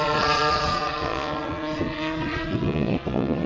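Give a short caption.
DLE-20 single-cylinder two-stroke gasoline engine of an RC P-51 Mustang model, driving its propeller in flight overhead with a steady buzzing note.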